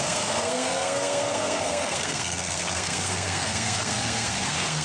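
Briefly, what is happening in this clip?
Several demolition derby compact cars' engines revving hard together over a constant loud din, their pitch repeatedly rising and falling as the cars back up and ram each other.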